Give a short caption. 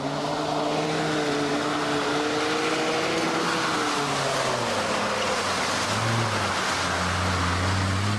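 Mercedes G-Class 300 GD's naturally aspirated three-litre diesel engine revving hard under load as it claws through an off-road obstacle.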